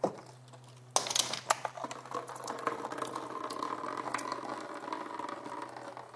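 Half-inch water supply pipe being cut: a steady scraping, grinding sound full of small clicks starts about half a second in and dies away near the end, after a couple of light knocks at the start.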